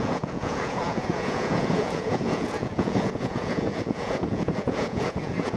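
A passenger train running, heard from inside a coach at its barred window: a steady rumble with a continuous clatter of wheels and rattling coach fittings on the track.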